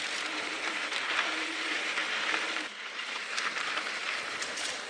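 Mountain bike rear freehub ratcheting while coasting, a steady buzz that cuts off about two and a half seconds in. Underneath it runs the hiss and rattle of the bike rolling over a dirt trail.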